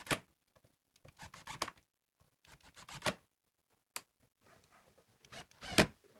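Ozito cordless impact driver driving screws through a steel hinge into pine pallet wood, in five short bursts of rapid clicking a second or two apart. The loudest burst comes about five and a half seconds in.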